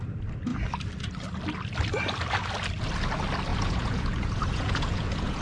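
Water splashing and sloshing against a boat's hull as a hooked sailfish thrashes alongside, over a steady low rumble.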